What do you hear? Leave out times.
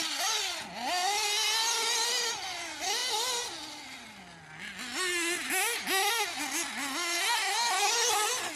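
Reds R5T nitro engine in a Losi 8ight-T 3.0 truggy, revving up and dropping back over and over, its pitch climbing and falling with each burst of throttle. Tuned a little rich but pulling smoothly.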